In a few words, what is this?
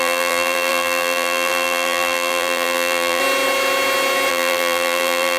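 electric planer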